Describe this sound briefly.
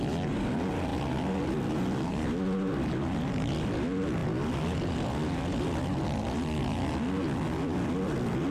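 Race ATV's engine at full racing load, its revs climbing and dropping again and again through gear changes and corners.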